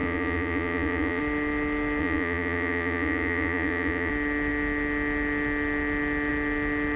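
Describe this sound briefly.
Electric motor and propeller of a TBS Caipirinha FPV flying wing, a steady high-pitched whine heard from onboard.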